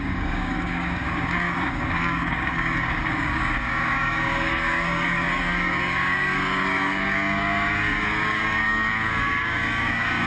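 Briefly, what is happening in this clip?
Mazda RX-7 race car's rotary engine under hard load, its pitch climbing slowly through a long pull.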